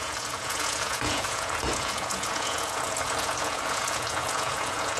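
Ginger, mustard and chicken bouillon frying in oil in a nonstick pan: a steady sizzle, with two sharp knocks a little over a second in, about half a second apart.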